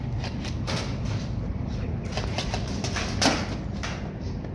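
Scattered sharp clicks and cracks of airsoft gunfire across the field, irregular and uneven in strength, the loudest about three and a half seconds in, over a steady low rumble.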